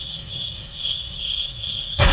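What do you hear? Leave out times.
Small electric motor of a homemade miniature model tractor running in spells, a steady whirring with a faint high whine, falling quiet in between. A few single sharp clicks come in the quiet stretches.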